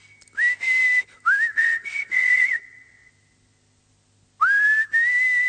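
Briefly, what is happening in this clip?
Whistling of a slow, wandering tune: long held notes with small wavers, in several phrases broken by short pauses.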